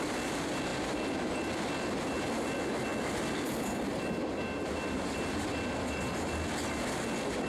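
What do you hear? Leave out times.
A loaded autorack freight train rolling past close by: a steady, loud rumble and rattle of steel wheels on the rails. A faint, thin, high whine runs through it.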